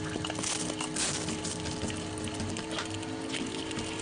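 Close-miked eating sounds: wet chewing with sharp clicks, and the squish of fingers mixing rice into curry.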